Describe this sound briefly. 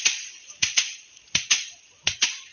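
Sticks beating a pile of harvested rice stalks to thresh the paddy by hand.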